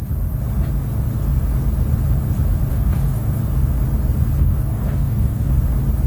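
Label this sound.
rumble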